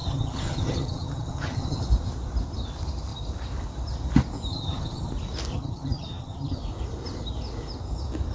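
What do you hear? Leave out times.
Outdoor ambience: small birds giving scattered short chirps over a low, steady rumble, with a few sharp clicks.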